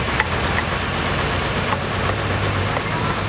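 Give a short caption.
Steady background noise of a busy street market, with an engine-like low hum and a few scattered faint knocks.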